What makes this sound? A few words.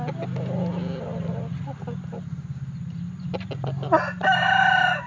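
rooster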